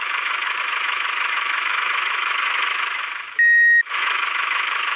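Small motor of a DIY mini tractor running steadily with a hissy whir. About three and a half seconds in it stops for half a second while a single steady beep sounds, then runs on.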